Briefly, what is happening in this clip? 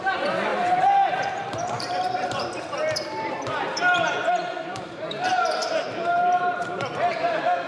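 Basketball game sounds echoing in a large hall: sneakers squeaking on the hardwood court, the ball bouncing, and players' shouts.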